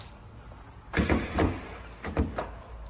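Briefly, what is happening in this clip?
Front trunk lid of a 2020 Corvette Stingray being unlatched and handled.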